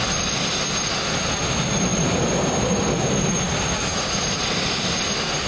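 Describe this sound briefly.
Sandblasting nozzle running continuously, compressed air and abrasive grit blasting rust and old paint off a steel narrowboat hull: a loud, steady rushing hiss with a thin high whistle held over it.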